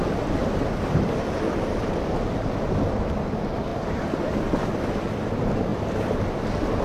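Wind buffeting the microphone over steady surf and breaking waves.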